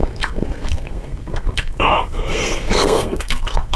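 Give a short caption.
Close-up chewing and biting of a thick slice of Spam with a crisp outside: a run of short, wet mouth clicks.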